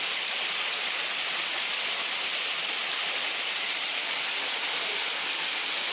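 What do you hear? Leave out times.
Heavy hail mixed with rain falling on the street and parked vehicles: a steady, dense patter with no break or change.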